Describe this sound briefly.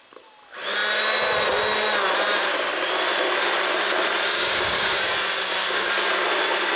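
Handheld immersion blender (stick mixer) running steadily, pureeing thick squash soup in an aluminium saucepan.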